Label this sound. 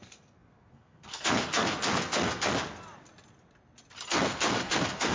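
autocannon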